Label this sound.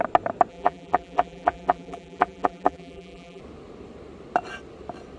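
cleaver chopping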